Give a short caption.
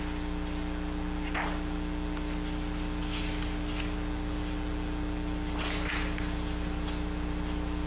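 Steady electrical mains hum with a stack of even overtones, and a few faint brief rustles of book pages being turned.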